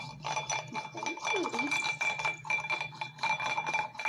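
A wooden stick stirring in a drinking glass, knocking against the glass walls in a rapid run of clinks, several a second, with the glass ringing a steady high tone.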